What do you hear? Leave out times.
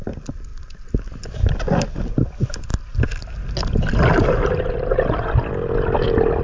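Water heard through an underwater camera: gurgling bubbles and rushing water with a low rumble, crossed by many scattered clicks and crackles.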